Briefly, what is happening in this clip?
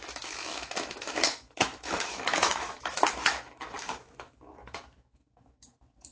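Clear plastic toy packaging crinkling and crackling in irregular bursts as it is worked and pulled open to free the figure.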